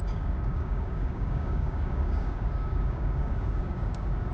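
Steady low rumble of road and tyre noise heard inside a moving car's cabin at highway speed.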